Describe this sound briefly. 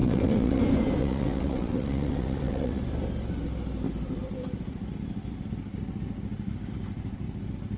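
Motorcycle riding at speed, engine and wind rush on the microphone.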